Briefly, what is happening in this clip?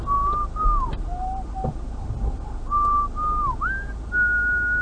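A person whistling a tune, one clear note at a time, rising and falling, over a low steady hum.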